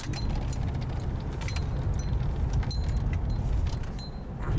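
Car cabin noise while driving: a steady low rumble of engine and tyres on the road, with frequent small clicks and rattles.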